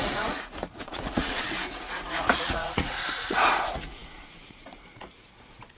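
Cardboard box scraping and rustling as it is slid off polystyrene packing, with a few knocks as loose packed items drop out onto the floor; the sound fades toward the end.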